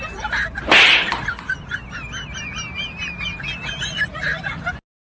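Small birds chirping and trilling, with one short, loud noisy burst about half a second in; the sound cuts off suddenly about four and a half seconds in.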